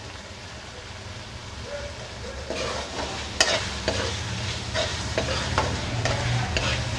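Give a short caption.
Metal slotted spoon scraping and clinking against a wok as keema is stirred and fried in oil, sizzling.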